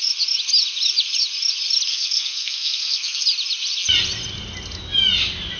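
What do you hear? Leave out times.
Outdoor ambience with birds.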